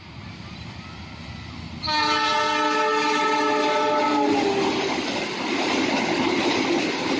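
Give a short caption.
Passenger train approaching and passing close by.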